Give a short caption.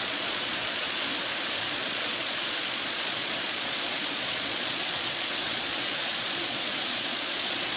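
Steady rushing of a small mountain waterfall spilling over rocks.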